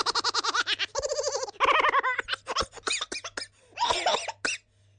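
Laughter in quick, repeated pulses for about two seconds, then thinning out into scattered short bursts.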